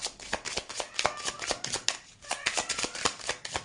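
A deck of Lenormand cards being shuffled by hand, overhand: a rapid, uneven patter of cards slapping and riffling against each other.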